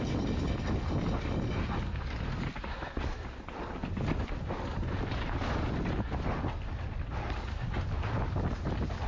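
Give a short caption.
Downhill mountain bike ridden fast over a rocky dirt trail, heard from a helmet-mounted microphone: steady wind buffeting with constant rattles and knocks from tyres and bike.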